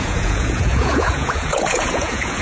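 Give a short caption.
Water sloshing and splashing as a mass of catfish churns the surface at the bank, with a few sharper splashes.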